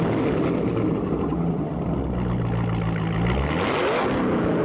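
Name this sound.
car exhaust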